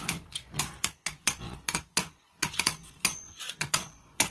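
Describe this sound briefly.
Beyblade Burst spinning tops whirring on the plastic stadium floor.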